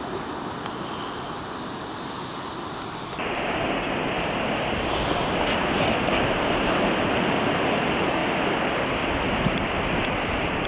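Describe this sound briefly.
Steady rushing noise of surf and wind on the microphone.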